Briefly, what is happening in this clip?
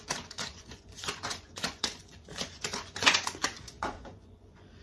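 Oracle cards being handled and set down on a glass tabletop.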